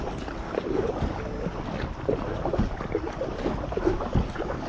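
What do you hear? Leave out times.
Two-bladed kayak paddle dipping and pulling through the water beside an inflatable packraft, with irregular splashes and drips at each stroke.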